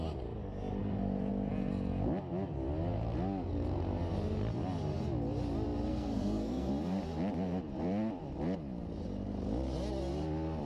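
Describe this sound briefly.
Motocross bike engine ridden hard, its pitch rising and falling again and again with throttle and gear changes, heard close from the bike's own mounted camera.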